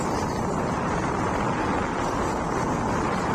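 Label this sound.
wind noise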